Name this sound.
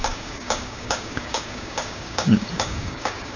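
clicks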